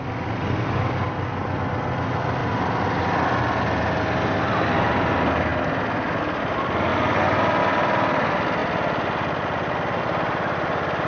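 Small utility vehicle's engine running steadily at driving speed, with the rush of tyres rolling over a gravel road.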